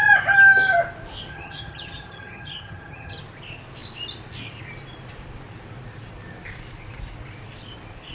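A rooster crowing at the start, one long held call that trails off about a second in. Then small birds chirping faintly over a steady low hum, with a single sharp knock near the end.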